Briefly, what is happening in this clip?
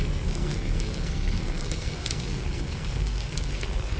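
Egg and chopped onion frying in a large aluminium wok, a light sizzle over a low steady rumble.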